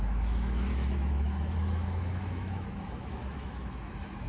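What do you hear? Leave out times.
Steady road traffic of cars, pickups and motorbikes driving past on a multi-lane street.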